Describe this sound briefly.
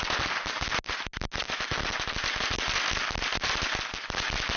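A long strip of Black Cat firecrackers with salutes mixed in, going off in a continuous rapid crackle of bangs.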